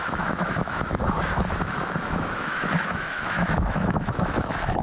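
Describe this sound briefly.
Waterfall rushing close by: a steady, loud wash of falling water, with uneven low buffeting on the microphone.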